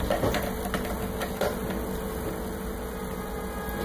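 Kittens' claws catching and scratching on a sisal-rope scratching post: a few short scratches in the first two seconds, over a steady low electrical hum.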